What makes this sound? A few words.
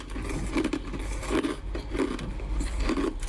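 ice chewing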